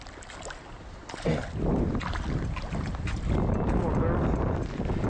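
Wind buffeting the microphone, growing much louder about one and a half seconds in, over rain and the splashing of a hooked perch being pulled out at the water's edge.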